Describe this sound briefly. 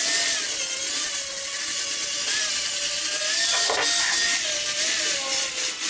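Electric angle grinder grinding a steel train-rail anvil, its motor whine wavering up and down in pitch as the disc bears on and eases off the steel. A few sharp clicks stand out along the way.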